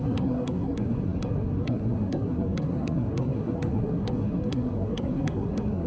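Steady loud cabin rumble of an Airbus A320-family jet's engines and airflow while climbing after takeoff, with faint light ticks about two or three a second.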